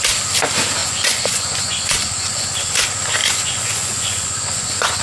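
A series of sharp, short knocks at uneven intervals, roughly one a second, like chopping or striking wood. Under them runs a steady high-pitched insect drone.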